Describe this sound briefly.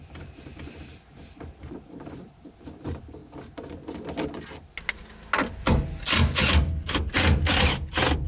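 Hands working the floor gear shift lever and its surrounding trim in a Mazda Scrum truck's cab: scattered knocks, clicks and scrapes of metal and plastic parts.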